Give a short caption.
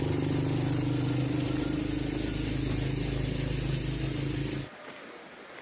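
Small motorbike engine running.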